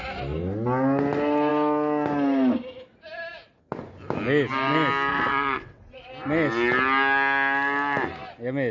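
Cattle mooing: three long, loud moos, the first rising in pitch as it starts, the second about four and a half seconds in and the third about six and a half seconds in.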